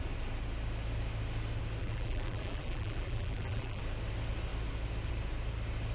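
Piper Cherokee 180's four-cylinder Lycoming engine and propeller droning steadily inside the cockpit, throttled back for the descent on final approach.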